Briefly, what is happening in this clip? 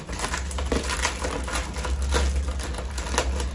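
Clear plastic wrapping crinkling and crackling as hands pull it off a pack of sticky notes. The crinkling is dense and irregular.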